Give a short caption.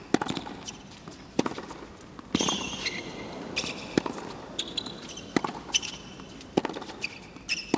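Tennis rally on a hard court.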